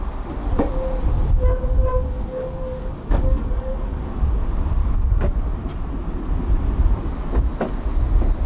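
Tram running along its track with a steady low rumble, broken by about ten sharp knocks from the wheels on the rails at uneven spacing. A steady whining tone comes in about half a second in and holds for some three seconds, then returns near the end.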